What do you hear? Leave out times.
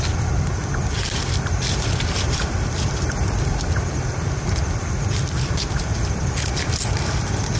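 Small twig-and-leaf fire crackling.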